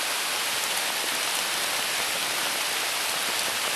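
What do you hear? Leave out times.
Heavy rain pouring down steadily on willow foliage and grass, an even hiss with a few soft low thuds of drops scattered through it.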